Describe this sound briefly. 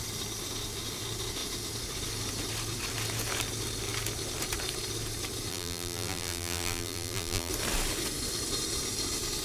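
Wood gasification camp stove burning with a steady hiss.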